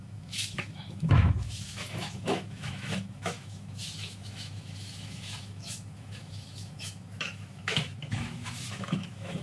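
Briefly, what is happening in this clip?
Kitchen handling sounds: scattered knocks and clicks of containers, lids and utensils picked up and set down on the countertop, a few sharper knocks standing out, over a steady low hum.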